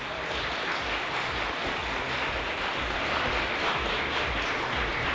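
Audience applauding: many hands clapping in a steady, dense wash.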